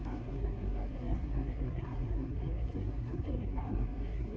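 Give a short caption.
Steady road and engine rumble inside a moving car's cabin, with muffled talk from the car radio underneath.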